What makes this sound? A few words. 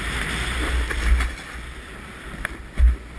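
snow sliding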